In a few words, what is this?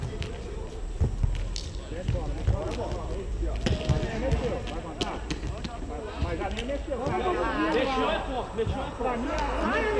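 volleyball game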